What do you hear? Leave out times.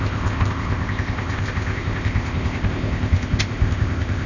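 Steady low drone of an engine running evenly, with a few faint clicks and rustles over it.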